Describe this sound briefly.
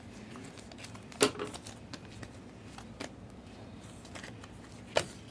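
A stack of trading cards being flipped through by hand: faint sliding with a few sharp card clicks.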